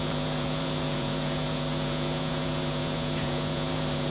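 Steady electrical mains hum in a press-conference microphone feed: several low tones held evenly, with a faint hiss.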